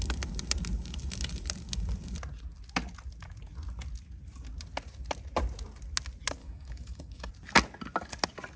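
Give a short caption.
Wood fire burning in a pit in the ground: many sharp, irregular crackles and pops from the burning firewood over a low rush of flames.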